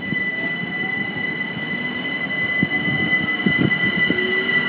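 Class 387 Electrostar electric train moving past, with a steady high whine. Wheels clatter over the rail joints with a few knocks, and brief wheel squeals sound from the rails.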